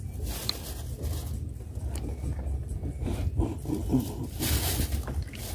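Wind buffeting the microphone over open water: an uneven low rumble, with a stronger gust of hiss about four and a half seconds in.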